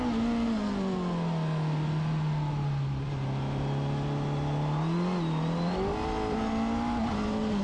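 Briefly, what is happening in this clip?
Sport motorcycle engine heard onboard while riding a lap, its note rising and falling with the throttle.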